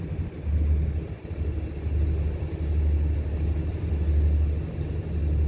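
Low, uneven rumble of a diesel-electric locomotive at the station platform, swelling and dipping every second or so.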